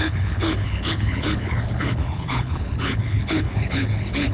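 French bulldog panting hard and fast, about two to three breaths a second.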